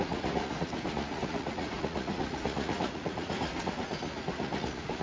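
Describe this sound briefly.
Loaded freight wagons rolling past close by: a steady, dense rumble and clatter of wheels on the rails.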